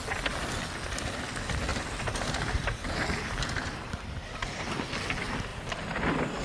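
Cross-country mountain bikes rolling one after another down a rocky dirt section: tyres crunching on gravel and bikes clattering in scattered sharp clicks over a steady rushing background.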